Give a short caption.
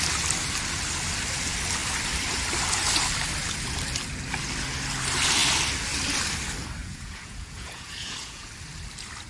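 Small sea waves lapping and washing up onto a sandy beach, the hiss swelling each time a wave runs up the shore, over a steady low rumble.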